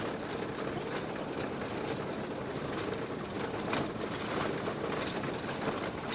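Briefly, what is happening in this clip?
A van towing a trailer, driving steadily over a rough gravel road: engine, tyre and wind noise, with scattered small rattles and clicks.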